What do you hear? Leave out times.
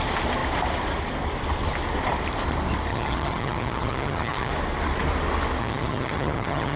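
Wind buffeting the microphone on the deck of a sailing catamaran running downwind, over the rush of water along the hulls, with a few faint ticks scattered through.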